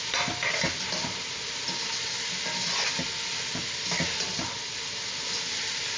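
Chicken pieces and chopped carrot, celery and capsicum sizzling in butter in a large stainless steel stockpot, stirred with a long spoon that scrapes and knocks against the pot now and then.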